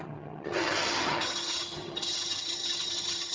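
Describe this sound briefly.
1966 Poreba TR-70B engine lathe running at low spindle speed, with a steady mechanical hum.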